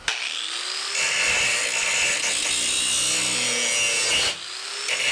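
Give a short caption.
Small handheld grinder cutting into the metal inner structure of a Jeep Wrangler hood, throwing sparks.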